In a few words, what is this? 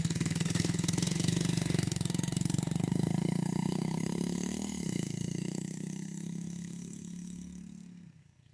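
dirt bike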